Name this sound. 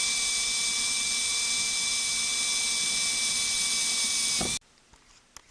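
electric drill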